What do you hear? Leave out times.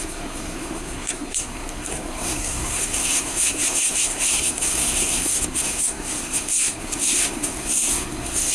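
Tissue rustling and rubbing as a foam stamp on a wooden block is wiped clean, in a run of short, irregular scratchy strokes.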